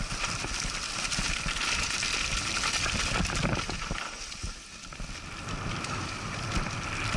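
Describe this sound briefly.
Mountain bike descending a rough dirt singletrack at speed: a steady rush of wind on the microphone and tyres on dirt and dry leaves, with constant rattling and knocks from the bike over stones and roots.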